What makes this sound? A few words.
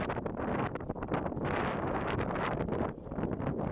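wind noise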